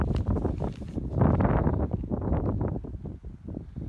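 Wind blowing across the microphone, gusty and uneven.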